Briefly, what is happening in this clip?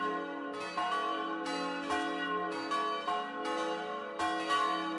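Full peal of church bells swinging and ringing together, heard close up inside the belfry: the four bells of St. Jakobus, an old large weather bell and three smaller Grassmayr bells.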